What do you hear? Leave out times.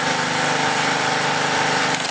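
The Tecumseh small engine of a hydraulic log splitter runs steadily, its note shifting now and then as the splitter works. A few sharp cracks of wood splitting come through over it.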